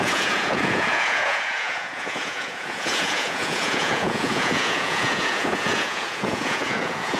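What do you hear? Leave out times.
GBRf Class 66 diesel locomotive.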